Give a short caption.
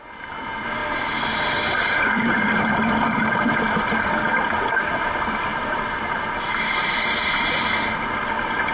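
Scuba diver breathing through a regulator underwater, with two hissing bursts of exhaled bubbles.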